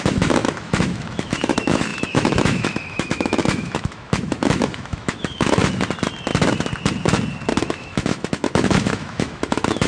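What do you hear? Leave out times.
Mascletà fireworks: firecrackers and small shells bang in rapid, unbroken succession.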